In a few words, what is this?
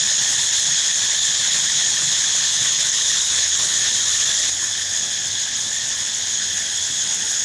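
cicada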